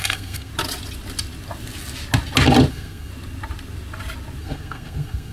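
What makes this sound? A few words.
plastic packaging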